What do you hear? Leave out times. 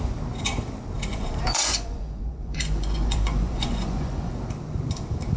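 Light metallic clicks and taps from hands fitting and adjusting the aluminium applicator attachment on a motorized film applicator, fingers working a small screw on its side.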